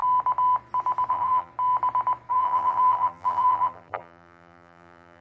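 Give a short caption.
A 2-metre amateur radio transceiver's speaker sounding a Morse code identifier from the repeater.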